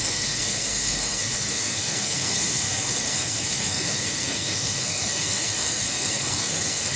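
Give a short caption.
Steady hiss of gas blowing from the nozzle of a handheld laser welding gun held to a steel tube, unchanging throughout.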